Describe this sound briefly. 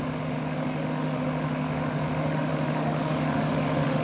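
Diesel-hauled freight train passing.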